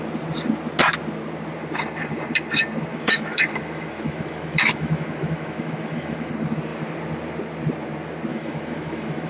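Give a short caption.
Laboratory glassware clinking a handful of times, sharp single clicks spread out over a steady low hum, as a glass separatory funnel and beaker are handled.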